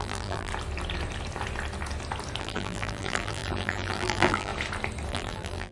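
Thick chicken curry gravy sizzling and crackling in a stainless steel kadai, with a wooden spatula stirring it, over a steady low hum. The sound cuts off suddenly shortly before the end.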